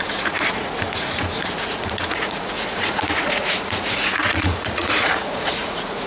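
Hands handling insulated wires and heat-shrink tubing on a wooden workbench: light clicks, scrapes and rustling, with a brief busier patch a little past the middle.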